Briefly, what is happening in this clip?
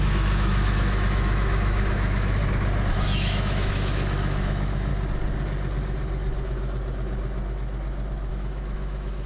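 Farm tractor's diesel engine running steadily at a constant speed, with no revving.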